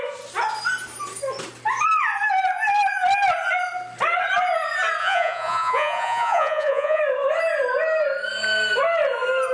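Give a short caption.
Huskies howling together in a chorus, several long wavering howls overlapping at different pitches, starting suddenly.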